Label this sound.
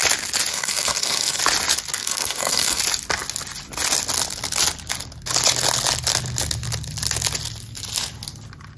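shrink wrap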